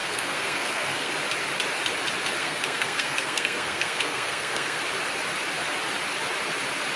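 Oil sizzling steadily in a nonstick pan as small-shrimp fritters fry, with a run of small crackles and ticks between about one and a half and four seconds in.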